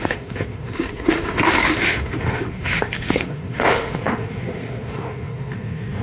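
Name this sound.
plastic bottle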